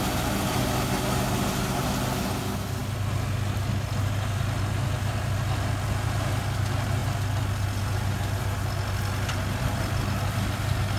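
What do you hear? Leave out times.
Massey Ferguson 385's four-cylinder diesel engine running steadily under PTO load, driving a wheat straw chopper whose chopping and blowing adds a dense rushing hiss over the engine's low drone.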